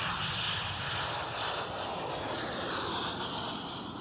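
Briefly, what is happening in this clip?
Jet engines of a Saab GlobalEye (Bombardier Global 6000 airframe) at takeoff power as the aircraft lifts off and climbs away.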